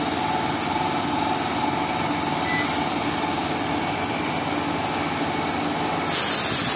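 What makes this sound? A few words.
paint sprayer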